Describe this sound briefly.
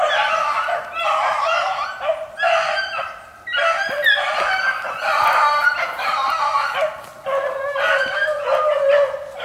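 A pack of young beagle pups baying and yipping together as they run a rabbit's trail, many voices overlapping without a break.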